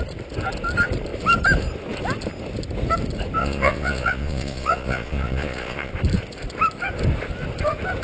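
Sled dogs yelping and whining in many short, high, rising yips, over a steady low rumble of movement on snow.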